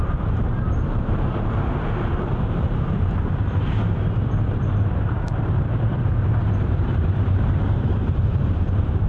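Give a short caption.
Steady road traffic noise with a small truck's engine running close by.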